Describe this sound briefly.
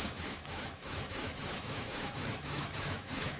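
Field cricket chirping.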